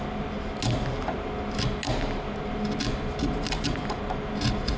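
A wood chisel pushed by hand, paring small chips out of a trench in a piece of timber: a run of sharp cracks and ticks as the chips split away, the strongest about a half and one and a half seconds in, over a faint steady hum.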